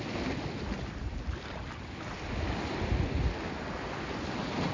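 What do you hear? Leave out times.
Sea waves breaking and washing up on the beach.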